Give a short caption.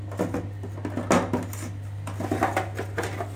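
Hard objects clattering and knocking as they are handled, a run of irregular knocks over a steady low hum.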